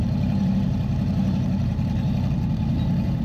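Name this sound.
drag car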